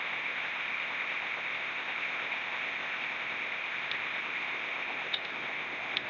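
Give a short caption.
Small woodland brook cascading over boulders, a steady, even rush of water.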